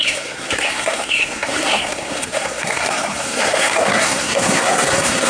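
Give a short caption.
Large dog swimming in a pond, its paddling splashing the water in spells.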